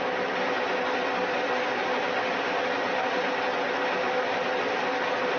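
Archdale vertical milling machine running steadily, its spindle turning a shop-made fly cutter, with a constant hum and whine.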